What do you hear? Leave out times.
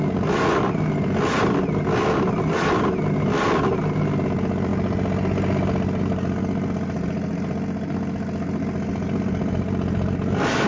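Freshly rebuilt supercharged Rotax four-stroke three-cylinder of a 2005 Sea-Doo RXP running loud on a test fire.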